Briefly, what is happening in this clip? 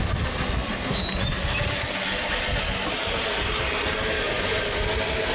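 Electric walk-behind tractor running while its front blade grades dirt: a faint motor whine over a steady hiss.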